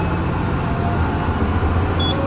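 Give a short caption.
Diesel railcar running as it pulls away from the station, with a steady low engine drone and a whine that steps up in pitch as it gathers speed.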